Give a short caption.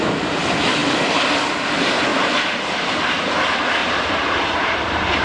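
Boeing 777's twin turbofan engines at takeoff power during the takeoff roll.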